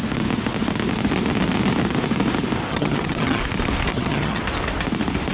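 Aerial fireworks going off: a fast, dense crackle of sharp pops over a continuous low rumble of bursts.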